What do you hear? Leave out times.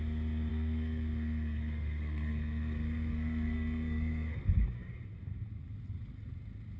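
Side-by-side UTV engine running steadily on a rough trail.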